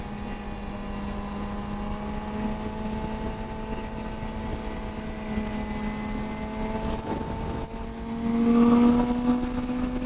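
Suzuki GSX-R sportbike's inline-four engine running at a steady cruise, its pitch creeping slowly higher as the bike gains speed. About eight and a half seconds in it briefly gets louder as the throttle is opened a little more.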